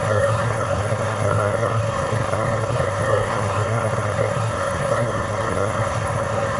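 Steady noise inside a fighter jet's cockpit in flight: a constant drone of engine and airflow with a steady hum and a thin high whine over it.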